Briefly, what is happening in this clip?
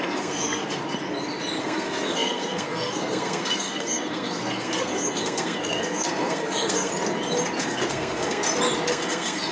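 Chain conveyors of a Storti log sorting line running: a steady metallic rattle full of small clicks.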